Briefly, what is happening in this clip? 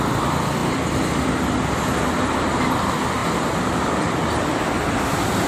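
Steady multi-lane highway traffic: tyre noise and the engine hum of trucks, buses and cars passing.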